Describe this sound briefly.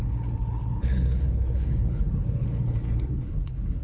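Low, steady rumble of a car's engine and tyres on the road, heard from inside the moving car's cabin, with faint scattered ticks and rattles.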